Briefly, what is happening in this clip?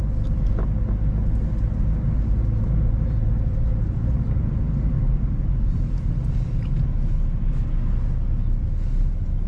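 A car driving: a steady low rumble of engine and road noise, with the engine note shifting up and down a few times.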